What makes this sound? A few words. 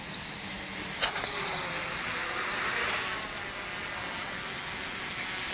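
ambient noise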